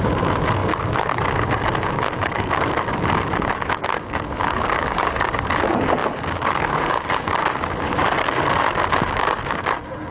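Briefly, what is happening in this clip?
Continuous riding noise picked up by a camera clamped to a bicycle.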